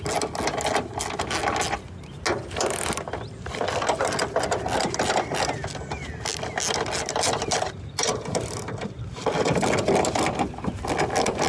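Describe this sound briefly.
Hand ratchet wrench with a 12 mm socket clicking in quick runs of back-and-forth strokes with short pauses between, loosening the nuts on a Nissan Sentra's upper strut mount.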